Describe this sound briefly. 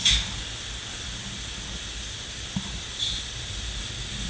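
Open-cell spray foam gun hissing steadily as foam is sprayed.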